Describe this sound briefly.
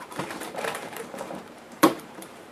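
Light clicks and taps of hands handling a laptop's plastic case and parts.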